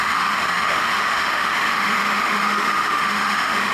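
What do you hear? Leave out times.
Steady whirring noise with a constant low hum underneath.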